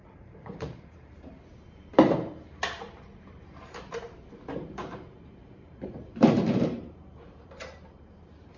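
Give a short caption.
Hard plastic stand-mixer housings being handled and fitted together: a string of clicks and knocks.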